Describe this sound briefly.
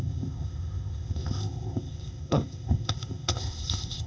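Sheets of paper being handled on a table: faint rustling and sliding, with a few sharp taps.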